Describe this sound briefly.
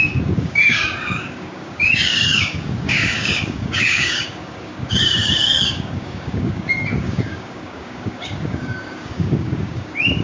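Caged green Indian parakeet squawking.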